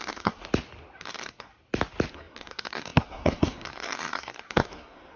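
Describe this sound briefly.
Color King 25-shot firework cake firing.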